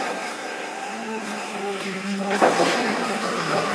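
Automatic paper plate machine running, with a steady motor hum and low drone. A short, loud burst of noise comes about two and a half seconds in.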